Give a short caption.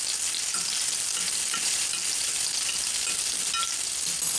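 Oil sizzling and crackling steadily around tomato slices frying in a baking dish on a stove burner.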